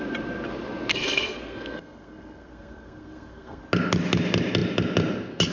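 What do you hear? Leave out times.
Power tools working sheet metal, in several separate passes: first a steady run.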